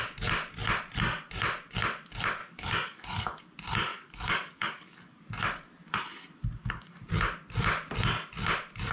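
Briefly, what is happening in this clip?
Chef's knife slicing an onion into thin half-rings on a wooden cutting board.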